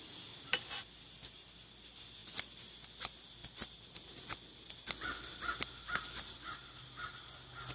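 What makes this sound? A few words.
knife carving wood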